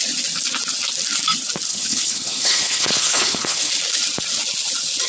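Sliced onions frying in hot mustard oil with cumin in a metal kadhai, a steady sizzle, while a metal spoon stirs them and knocks against the pan several times.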